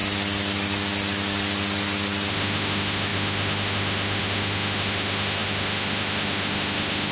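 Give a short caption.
Steady electrical hum with a constant hiss, no changes throughout.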